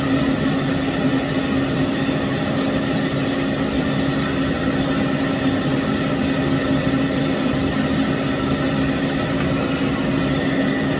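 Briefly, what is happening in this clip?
Floor-standing pet grooming dryer running steadily, blowing air through its hose nozzle. It makes an even motor hum with a constant low tone and a fainter high whine over the rush of air.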